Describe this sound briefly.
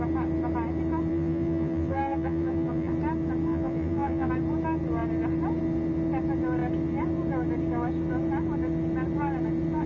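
Jet airliner cabin noise heard from a window seat beside the engine in flight: a loud, steady drone with a strong constant hum. Faint voices run under it for much of the time.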